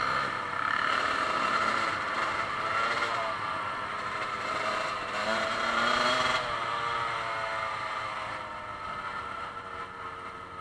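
Several dirt bike engines running on a forest track, rising and falling in pitch as they rev and slow down. They fade steadily over the last few seconds.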